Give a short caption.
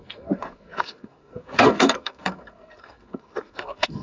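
Sharp metallic clicks and clanks of a Pave Hawk helicopter's access panels and latches being worked during a preflight inspection.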